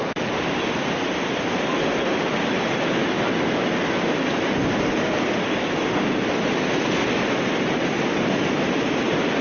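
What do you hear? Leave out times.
Sea surf washing against a rocky shore: a steady rush of waves.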